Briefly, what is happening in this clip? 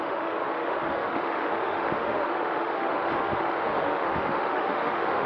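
Wind rushing and buffeting over an onboard camera microphone on a model plane in flight, with rapid uneven low thumps. Under it the plane's brushless electric motor and 7x5 propeller drone steadily.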